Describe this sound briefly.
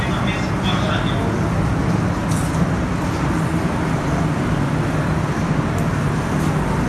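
Steady low rumble of indoor background noise.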